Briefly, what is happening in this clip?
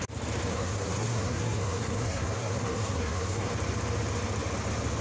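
Yamaha Aerox 155 scooter's single-cylinder engine idling steadily.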